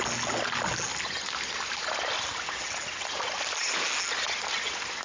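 Small river's current running and trickling, with a few light clicks and rustles.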